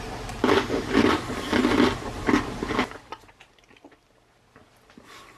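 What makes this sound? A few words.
crackers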